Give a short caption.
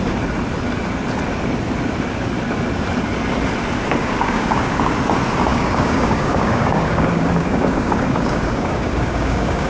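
Steady street-traffic and riding noise picked up by a camcorder on a moving tricycle.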